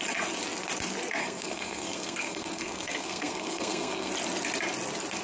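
Green chillies and cumin seeds sizzling in hot ghee in a stainless steel kadhai, stirred with a steel spoon that scrapes and clicks against the pan. A steady hiss runs throughout, with frequent sharp ticks from the spoon and spattering.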